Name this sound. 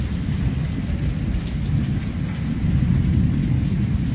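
thunderstorm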